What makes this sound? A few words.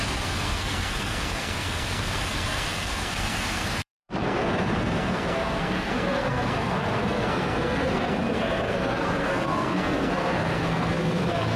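fountain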